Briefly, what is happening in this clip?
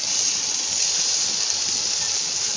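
Barbecue-sauced chicken drumsticks sizzling on a grill grate, a steady hiss.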